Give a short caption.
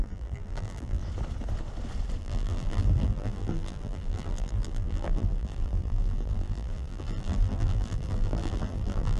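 Mountain bike riding fast down a dirt and leaf-covered singletrack: a steady rush of wind buffeting the camera's microphone, with the tyres rolling and the bike rattling and clicking over the bumps.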